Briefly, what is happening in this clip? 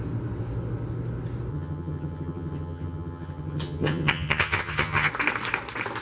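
Indistinct audience murmur over a steady low hum, slowly growing louder.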